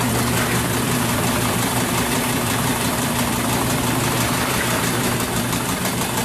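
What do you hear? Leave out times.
Brastemp BWP11 top-loading washing machine in its spin cycle: the motor and spinning basket make a steady whirring hum.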